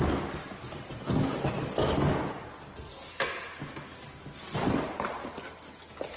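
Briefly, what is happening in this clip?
Cardboard packaging being handled: a white cardboard insert is pulled out of a shipping box, rustling and scraping, with a few irregular knocks against the box.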